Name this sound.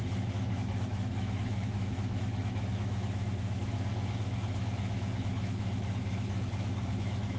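car engine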